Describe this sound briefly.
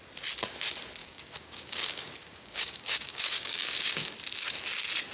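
Hands working slime, with a dense crackle of small pops and tearing: a soft fluffy slime is squeezed and pulled apart.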